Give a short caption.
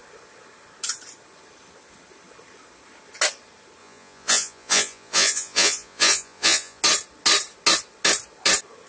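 Sharp knocks: two single ones.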